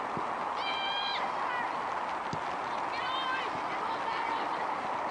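Youth football match on the pitch: two long shouted calls from players or touchline about a half and three seconds in, a shorter shout near the end, and two short knocks of the ball being kicked, over a steady outdoor hiss.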